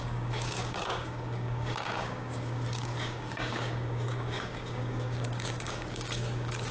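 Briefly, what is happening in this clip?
Intermittent rustling and light clicks of trading cards, plastic card sleeves and foil card packs being handled by hands in plastic gloves, over a steady low hum.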